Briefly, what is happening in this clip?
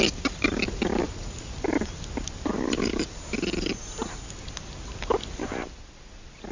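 Meerkats calling during a territorial clash between rival groups: many short, rapid chattering and growling calls one after another.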